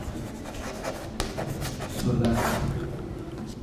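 Chalk scratching on a blackboard as a word is written and underlined, with a couple of sharp taps of the chalk.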